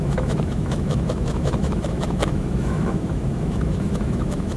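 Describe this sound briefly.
Barbed felting needle stabbing repeatedly through yellow wool roving into a foam pad, a run of soft, quick scratchy pokes in bursts, over a steady low room hum. The needle is tangling the wool fibres to firm the ball into a pill shape.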